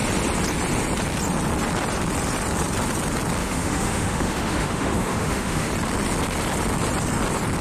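Steady wind rush buffeting the microphone of a camera on a moving motorcycle, over a constant drone of engine and road noise.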